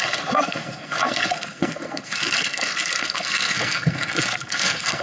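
Clear plastic bag rustling and crinkling as it is handled, with water splashing at the raft's edge.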